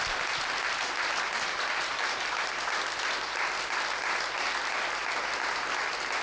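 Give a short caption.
Small audience applauding: dense, steady clapping that starts abruptly and holds at an even level.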